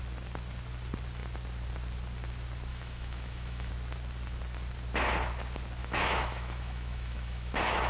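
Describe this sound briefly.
Four .45 M1911 pistol shots fired as two quick pairs.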